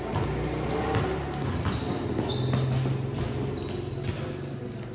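A basketball bouncing on a hard court while sneakers squeak in many short, high chirps as players run and cut, over a steady low hum.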